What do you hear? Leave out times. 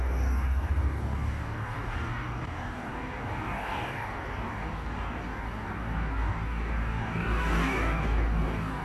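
Street traffic.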